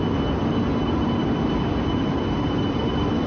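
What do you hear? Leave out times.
E2 and E3 series Shinkansen coupled trainset pulling out along the platform and gathering speed: a steady rumble of the train running.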